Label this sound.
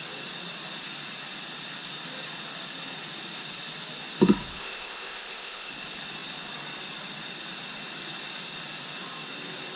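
background hiss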